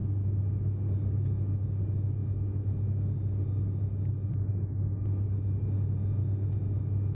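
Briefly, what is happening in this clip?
Steady low drone of a passenger plane in flight, engine and rushing-air noise heard inside the cabin.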